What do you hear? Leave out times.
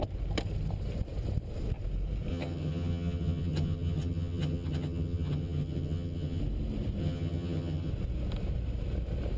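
Twin engines and propellers of a Piper PA-34 Seneca II running at low power, heard in the cockpit as the aircraft rolls out after landing: a steady low drone.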